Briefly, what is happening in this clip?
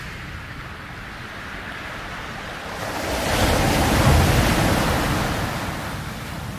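Ocean surf: a steady wash of waves.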